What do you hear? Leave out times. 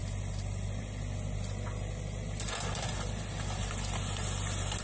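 Mini crawler excavator's diesel engine running steadily, with scattered knocks and cracks as the bucket tears into a beaver dam of packed sticks and mud.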